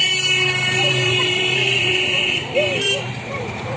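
A loud vehicle horn: one long blast of about two and a half seconds starting just after the start, then a short second toot.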